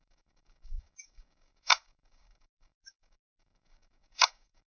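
Two sharp computer mouse clicks, about two and a half seconds apart, over near silence.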